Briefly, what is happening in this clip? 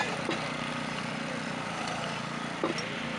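Small engine running steadily, with several sharp knocks over it.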